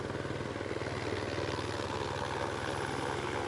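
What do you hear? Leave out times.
Aerospatiale AS350B Ecureuil helicopter on its landing approach.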